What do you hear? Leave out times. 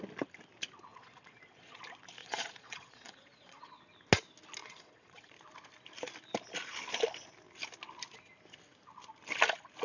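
Hands sloshing and splashing in shallow muddy stream water and shifting stones and dead leaves, with irregular clicks and knocks of rock on rock.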